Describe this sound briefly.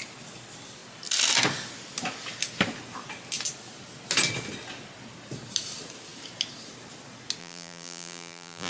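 Scattered small clicks and rustles from handling a corded electric hot comb while combing it through the wig's hair.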